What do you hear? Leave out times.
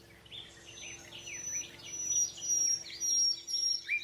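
Songbirds calling and singing, one phrase after another with abrupt changes between them: fast pulsing trills, high thin buzzy notes and scattered chirps.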